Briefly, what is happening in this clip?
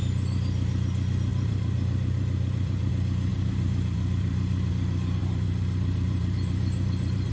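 A steady low engine-like drone runs throughout with an even pulse, with a few faint high chirps above it.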